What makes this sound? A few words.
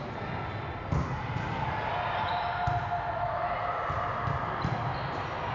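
volleyball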